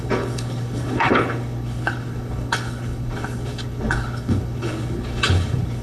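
Metal chopsticks clicking and scraping against a stainless steel bowl as food is stirred, in scattered irregular clinks, the loudest about a second in. A steady low hum runs underneath.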